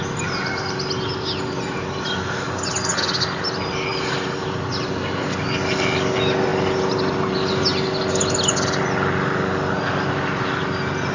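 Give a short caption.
Small birds chirping while the running of a miniature steam locomotive, a 2-6-2T tank engine, and its train grows steadily louder as it approaches.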